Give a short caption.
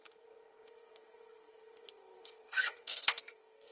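Quick irregular clicks, taps and rattles of tools and metal parts being handled during suspension work, over a faint steady hum.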